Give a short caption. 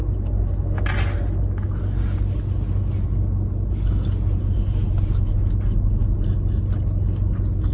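A person chewing mouthfuls of a grain bowl, with light taps of a fork in a paper bowl, over a steady low hum in a car's cabin.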